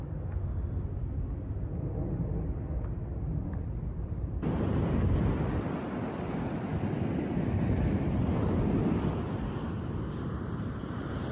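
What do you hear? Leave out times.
Strong wind on a beach buffeting the microphone, over ocean surf.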